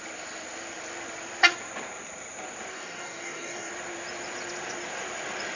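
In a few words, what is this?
vehicle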